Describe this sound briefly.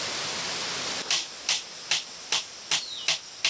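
Hammering on bamboo and timber joints.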